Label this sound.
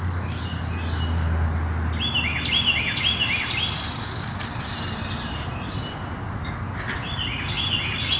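bird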